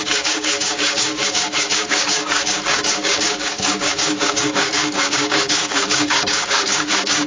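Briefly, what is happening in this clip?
Hand saw cutting through a log with fast, steady back-and-forth strokes.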